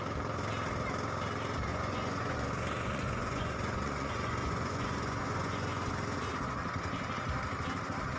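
Small petrol engine of a power-sprayer pump running steadily, pushing disinfectant out through the spray hoses.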